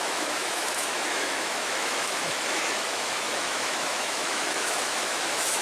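Steady, even rustle of wind through the leaves of forest trees.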